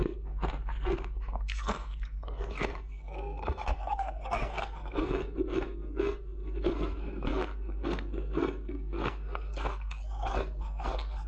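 Close-miked crunching and chewing: a person biting into and chewing a crunchy ball-shaped sweet, with rapid crisp crunches throughout, over a steady low hum.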